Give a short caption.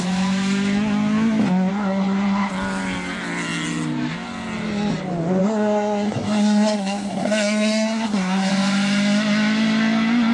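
Rally car engine running hard at high revs, its pitch dipping briefly several times.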